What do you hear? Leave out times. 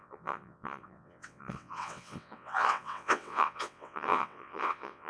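Crunching and chewing of a bite of frozen matcha-tea ice.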